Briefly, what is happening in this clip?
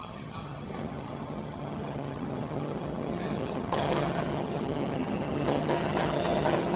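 MBTA Orange Line subway train moving through an underground station, its steel wheels squealing high-pitched over a steady rumble. The squeal comes in two long stretches.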